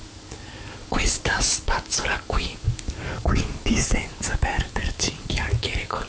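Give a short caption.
A man whispering close to the microphone, with hissy sibilants and soft breathy syllables.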